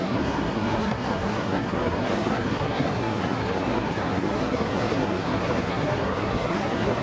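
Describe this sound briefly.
Steady rushing roar of a fast Himalayan whitewater river pouring through boulder rapids.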